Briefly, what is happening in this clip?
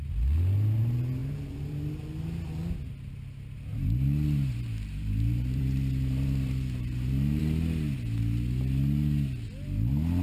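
Jeep Wrangler engine under load on an off-road trail.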